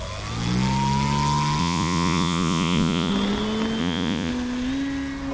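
Electric motor and propeller of a SebArt Katana S 50E aerobatic RC plane spooling up for takeoff. The hum jumps louder about half a second in, climbs steadily in pitch as the plane accelerates and lifts off, and levels out near the end.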